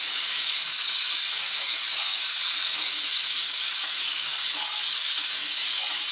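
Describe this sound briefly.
Chicken curry bubbling and sizzling in an aluminium pot, with a metal spatula knocking against the pot a few times.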